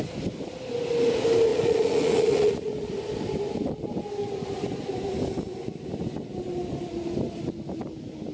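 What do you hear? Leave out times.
Electric commuter train on the Nankai Koya Line running through the station.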